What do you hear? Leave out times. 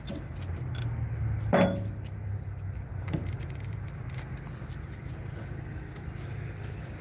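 A steady low hum.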